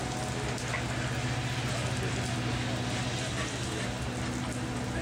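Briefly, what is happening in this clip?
Steady rain falling, over the low, even drone and rolling rumble of a CSX freight train's coal hopper cars passing a grade crossing.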